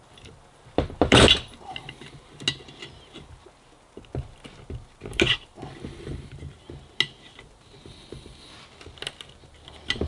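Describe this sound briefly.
Screwdriver prying and scraping at the stuck rubber impeller of a bronze Sherwood G65 raw water pump, with scattered metallic clicks and a few sharp knocks as the pump shifts on the wooden bench. The impeller will not come free.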